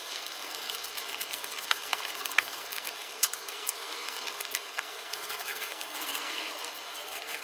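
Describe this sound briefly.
A small roller working wet epoxy into fiberglass tape in a plywood hull corner, with scattered light clicks and taps over a steady faint hiss.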